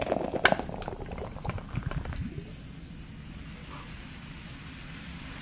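Carbonated lemonade soda poured from a can into a glass jar, splashing with a sharp clink in the first second or so. It then settles into a steady fizzing hiss as the bubbles rise in the jar.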